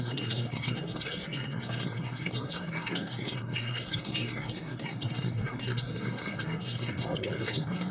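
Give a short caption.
Aquarium water falling and trickling into the tank, a continuous patter of small splashes, with a steady low hum underneath.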